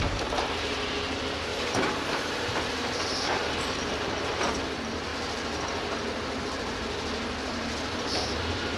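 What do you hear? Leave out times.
Diesel engines of hydraulic crawler excavators, a Doosan among them, running steadily under load, with sharp metallic clanks and knocks from the buckets and from earth and rock dropping into dump truck beds.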